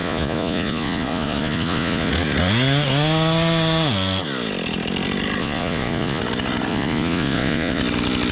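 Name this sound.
chainsaw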